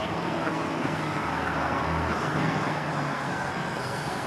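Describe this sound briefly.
Electric motor and propeller of an E-Flite Mini Ultra Stick RC plane buzzing faintly as it flies overhead, its pitch wandering with throttle and distance, over a steady hiss.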